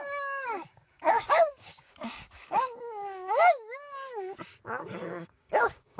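Boston terrier throwing a loud, excited fit inside a car: long wavering howls that bend up and down in pitch, broken by a string of short sharp barks, with a fresh howl starting near the end.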